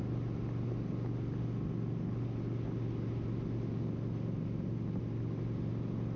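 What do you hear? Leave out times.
Cruiser motorcycle engine running steadily at highway cruising speed, a constant low drone with wind and road noise over it.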